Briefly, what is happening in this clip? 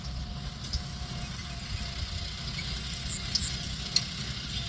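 John Deere 5405 tractor's common-rail diesel engine running steadily as the tractor drags a rear levelling blade over the field: a low rumble with a faint whine.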